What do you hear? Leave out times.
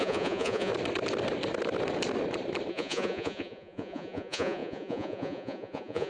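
Heavy gunfire: many rapid rifle and machine-gun shots overlapping almost without pause.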